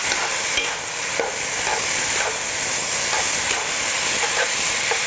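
Shredded potato strips sizzling in hot oil in a wok as they are stir-fried with chopsticks and a wooden spatula, a steady hiss with scattered light clicks and scrapes of the utensils.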